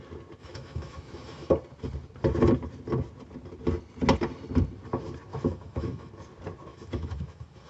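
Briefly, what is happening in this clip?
Plastic sink drain fittings being handled and pushed together under a kitchen sink: scattered light knocks, clicks and rubbing of plastic on plastic.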